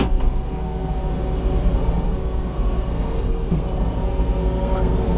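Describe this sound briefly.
Mini excavator's diesel engine running steadily, heard from inside the closed cab, with a deep rumble and a steady hum.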